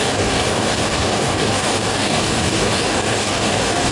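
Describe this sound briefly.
Mince kebabs and masala sizzling steadily in a pot as they are fried (bhuna), stirred with a silicone spatula.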